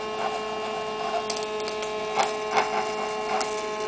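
Single-magnet Bedini-style pulse motor running steadily under load, lighting 20 LEDs in series from its harvesting coil. It gives a constant electrical hum with one clear mid-pitched tone and higher overtones, and a few light clicks break in.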